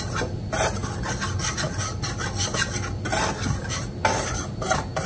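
Wire whisk stirring dry flour breading in a glass bowl: faint, repeated soft scraping strokes of the wires through the powder and against the bowl.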